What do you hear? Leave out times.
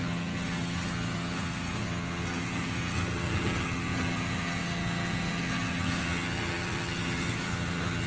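Model Tiger Moth biplane's motor and propeller, heard from a camera mounted on the plane.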